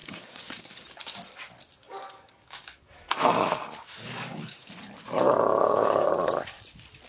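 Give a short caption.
Two terriers vocalizing as they play over a toy.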